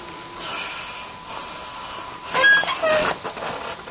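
A person's voice, not in words: faint breathy sounds, then a brief high-pitched vocal noise about two and a half seconds in and a shorter one just after.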